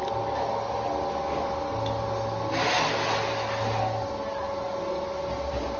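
Steady machine hum with a low rumble underneath, and a brief rushing noise about two and a half seconds in.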